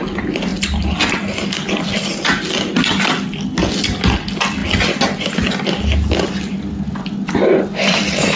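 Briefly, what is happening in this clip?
Eating by hand from a steel plate of curried snails and rice: snail shells click and scrape against the plate and each other as the fingers gather food, with chewing in between. The clicks come irregularly, many of them sharp and close.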